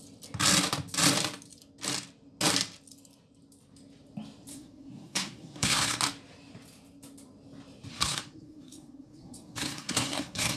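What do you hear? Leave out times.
A heap of loose coins clinking and jingling in a plastic tray as hands rake through them and pick them out.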